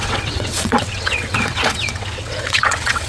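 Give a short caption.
Hands working through shallow muddy water and mud, giving scattered soft splashes, slaps and squelches.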